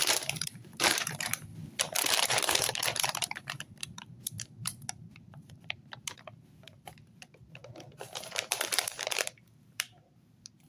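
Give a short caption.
Thin plastic bread packaging crinkling and crackling as hands turn and squeeze it. The noise comes in dense bursts with short pauses between.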